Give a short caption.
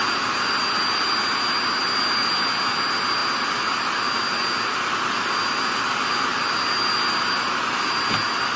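Andis hand-held hair dryer blowing steadily.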